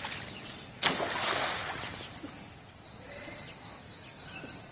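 Outdoor ambience: a sudden rushing noise about a second in that fades away over about a second, then birds chirping in quick, repeated high notes.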